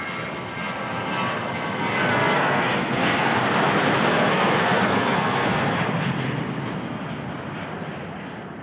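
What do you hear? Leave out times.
Boeing 737-800's CFM56-7B turbofan engines at takeoff thrust.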